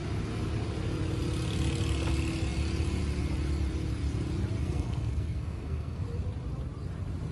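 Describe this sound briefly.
Motor vehicle engine running close by.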